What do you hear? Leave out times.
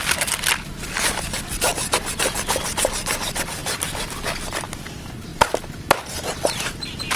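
Cleaver scraping and cutting a stingray's wet skin on a wooden chopping block, in repeated short rasping strokes.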